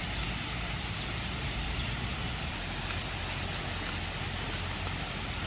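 Leafy manzanilla bush branches rustling as green fruit is picked off by hand, with a few faint snaps, over a steady low outdoor hiss.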